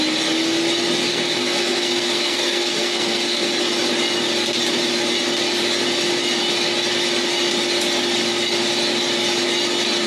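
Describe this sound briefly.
A 1 kg Mill City coffee roaster running mid-roast.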